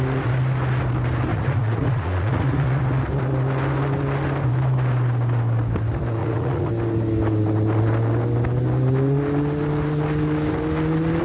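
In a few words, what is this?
motorcycle engine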